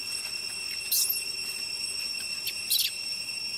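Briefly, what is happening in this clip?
Insects droning with a steady high-pitched tone, broken by short, very high squeaks.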